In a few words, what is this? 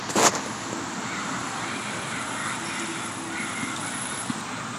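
outdoor ambience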